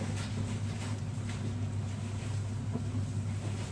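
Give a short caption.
Steady low hum, with a few short scrapes and taps of a wooden spatula against a frying pan as diced vegetables are stirred.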